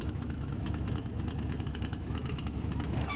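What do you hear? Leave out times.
Race pickup truck's engine running loudly with a fast pulsing beat.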